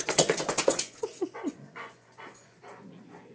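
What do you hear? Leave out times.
Weimaraner panting hard in quick, regular breaths while play-wrestling.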